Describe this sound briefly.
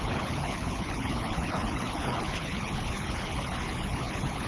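Floodwater of a mountain torrent rushing over boulders and across a road, a loud steady rush of water.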